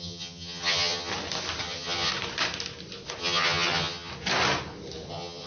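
A T-shirt covered with strips of packing tape being lifted and turned over by hand: irregular rustling and crinkling of the cloth and plastic tape, in several bursts from about a half to four and a half seconds in.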